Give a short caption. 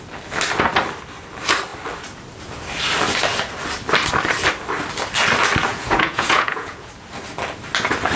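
Glossy magazine pages being turned and handled.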